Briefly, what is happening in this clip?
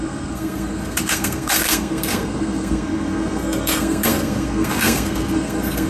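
Thin 0.2 mm spring steel sheet giving sharp metallic clicks and ticks as cut pieces are lifted and flexed off the laser cutter's honeycomb bed.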